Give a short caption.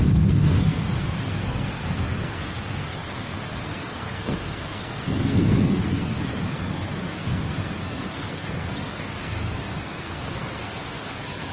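Steady downpour of rain.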